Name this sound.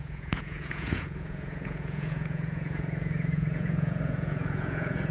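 rumble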